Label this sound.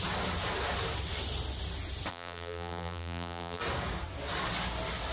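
water spray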